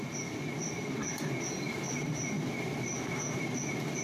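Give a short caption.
Insects chirping: a steady high trill.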